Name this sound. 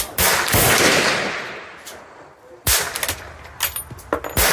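rifle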